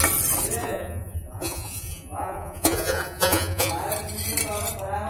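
Steel spoon clinking and scraping against a stainless steel pot of sugar syrup as gulab jamuns are moved about, with several separate clinks over a steady low hum.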